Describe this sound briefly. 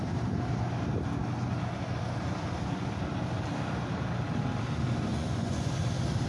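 Steady low drone of running vehicle engines.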